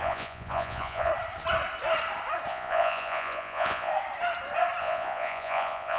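A pack of rabbit hounds baying in a continuous chorus of overlapping yelps and bawls, the sign that they are on a rabbit's scent and running it.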